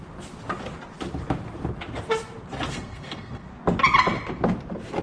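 Plastic fender liner being flexed and pushed into a Corvette's rear wheel arch: irregular scrapes, clicks and knocks of plastic against the fender, with a short squeak about two seconds in and a louder squeak about three and a half seconds in.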